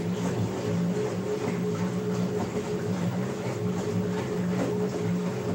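LG Direct Drive front-loading washing machine tumbling wet laundry in its drum: a steady motor hum with the irregular swish and slosh of the clothes falling.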